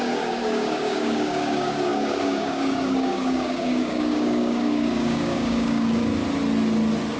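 Dodge Challenger's engine held at high revs under load during a chassis dyno pull, running steadily with its pitch wavering slightly.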